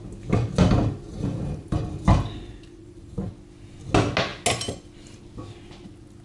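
A utensil scraping and knocking cooked minced beef out of a tilted black pot into a glass baking dish: a string of irregular knocks and scrapes of metal on pot and glass, the loudest about four seconds in.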